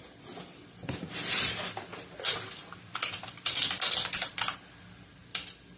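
Typing on a computer keyboard: a quick run of keystrokes about two and a half to four and a half seconds in, with a few single key clicks before and after it.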